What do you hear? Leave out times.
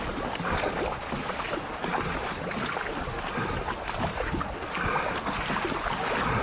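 Water splashing and rushing along the hull of a racing canoe under steady paddling, with wind buffeting the microphone.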